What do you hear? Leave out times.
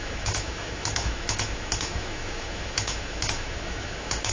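Sharp clicks of a computer mouse and keyboard, scattered singly and in quick pairs, over a low steady hum.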